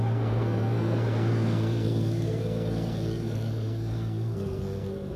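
Race car engine running with a steady low drone; its pitch shifts about four and a half seconds in.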